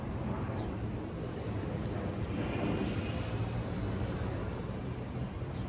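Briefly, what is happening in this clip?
City street ambience: a steady rumble of traffic with people's voices mixed in.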